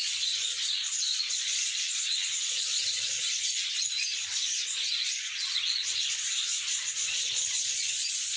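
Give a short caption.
A flock of budgerigars chattering and warbling continuously in a dense, high-pitched chorus.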